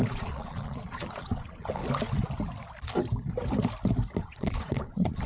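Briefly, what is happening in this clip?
A small duck punt being rowed with a pair of wooden oars: repeated knocks of the oars working in their oarlocks and the splash of the blades with each stroke, over a steady low rumble.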